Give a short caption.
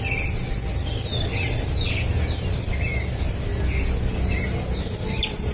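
Birds in the surroundings calling with many short chirps and a couple of sweeping whistled phrases, over a steady high-pitched insect buzz and a low rumble.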